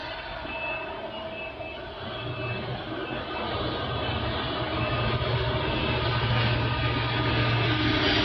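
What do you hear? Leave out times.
Long freight train of autorack cars rolling past, with steady wheel and rail noise.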